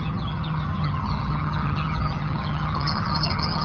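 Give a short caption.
Many short bird chirps over a steady low hum.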